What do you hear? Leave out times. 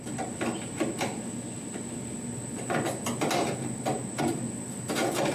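Sheet-steel vent pod being pushed and shifted in its opening in a steel truck dash during a test fit, making irregular metal clicks, taps and scrapes.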